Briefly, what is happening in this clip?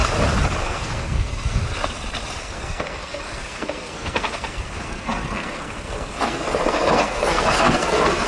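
Mountain bike riding fast down a dirt trail covered in dry leaves: tyres rolling over dirt and leaves, the bike rattling and knocking over bumps, and a low wind rumble on the camera microphone.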